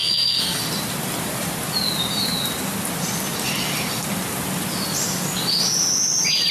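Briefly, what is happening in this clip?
Small birds chirping.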